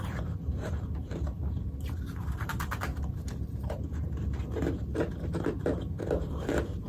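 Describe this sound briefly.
Ice being bitten and chewed close to the microphone: irregular crunches and crackles.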